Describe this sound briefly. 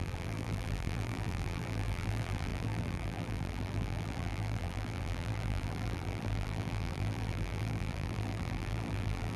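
Engine-driven water and sand pump running steadily with a low, even throbbing, over the constant hiss of high-pressure water jets spraying into wet sand.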